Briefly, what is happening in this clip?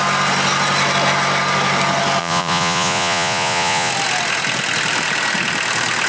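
A vehicle engine idling with a steady low hum, under faint distant voices.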